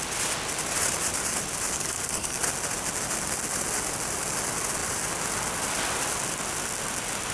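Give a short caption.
A hand-held sparkler fizzing and crackling.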